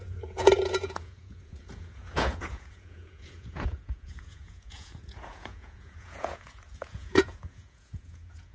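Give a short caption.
Scattered clinks and clanks of a metal camp cooking pot, its lid and a spoon being handled.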